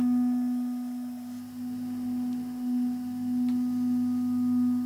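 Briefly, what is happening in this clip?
A low sustained drone holding one note, with fainter held tones above it that change pitch slowly.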